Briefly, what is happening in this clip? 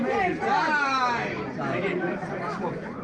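Several voices talking and calling out over one another, with no pause.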